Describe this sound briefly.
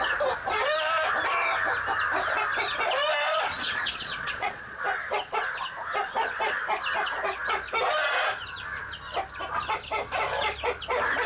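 Chickens clucking and squawking in a dense, continuous run of short calls, the agitated noise of a hen squaring off against a crow.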